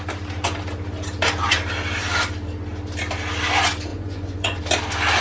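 Baking parchment being unrolled and handled on the counter, rustling and scraping in irregular bursts, with a few light knocks of a metal cake tin.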